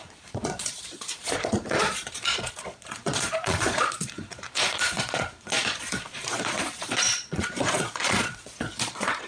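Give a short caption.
Long latex twisting balloons rubbing and squeaking against each other as they are twisted together by hand, in irregular short strokes.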